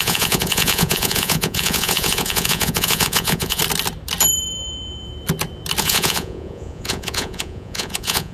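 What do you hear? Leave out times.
1949 Adler Favorit 2 thrust-action manual typewriter typed on steadily: a rapid run of key strikes and typebar clacks broken by short pauses.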